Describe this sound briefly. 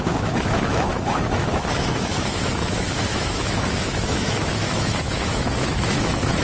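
Honda TMX 125 motorcycle's single-cylinder four-stroke engine running hard at high revs at about 100 km/h, under heavy wind rush on the microphone.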